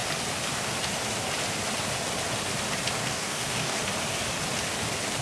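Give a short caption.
Small waterfall with a thin, late-dry-season flow, splashing down a narrow rock chute into a pool: a steady rushing of water.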